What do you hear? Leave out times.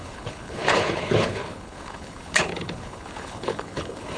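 Scattered knocks, clunks and rustles of camping gear being handled.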